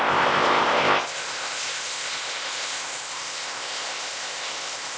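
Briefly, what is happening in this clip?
Automatic car wash machine running: a loud, steady rush of water spray and brushes scrubbing the car.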